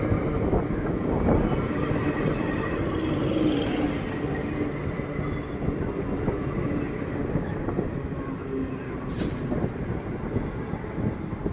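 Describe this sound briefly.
Electric multiple-unit suburban local train rolling slowly along the platform, its wheels rumbling and clattering on the track.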